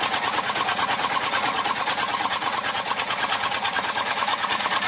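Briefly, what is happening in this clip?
Small diesel engine running steadily with a fast, even beat. It drives the pump emptying water out of the raised tugboat's hull.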